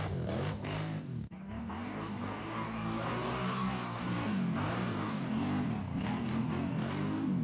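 ATV (quad bike) engines revving hard, the pitch rising and falling over and over. A sudden cut about a second in switches to another quad's engine, which goes on revving up and down in quick, repeated swells near the end.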